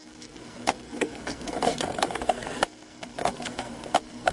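Irregular clicks, taps and rattles of hands handling a dot matrix printer's plastic parts and cables.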